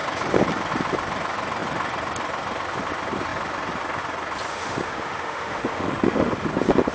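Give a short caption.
Dump truck's diesel engine running steadily, with irregular low thumps and a few sharp knocks over it.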